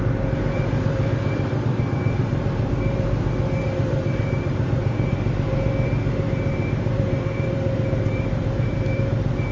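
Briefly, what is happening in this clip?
Natchan World, a 112 m Incat wave-piercer catamaran ferry, running its diesel engines while manoeuvring at low speed. The engines make a steady low drone, with a thin steady whine above it.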